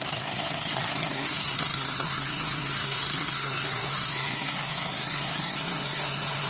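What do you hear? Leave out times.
Small engine of a ride-on snowblower tractor idling just after a cold start, warming up with the auger not engaged.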